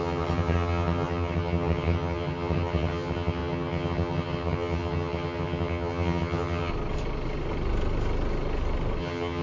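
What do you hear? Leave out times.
Scania CN270UB city bus engine idling at a stop, heard from inside the passenger cabin, with a few short knocks and clicks.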